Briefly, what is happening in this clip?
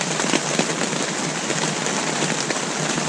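Rain falling on a tent's fabric: a steady, dense hiss of many fine drop ticks.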